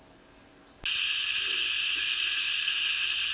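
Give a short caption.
Steady background hiss with no other clear sound.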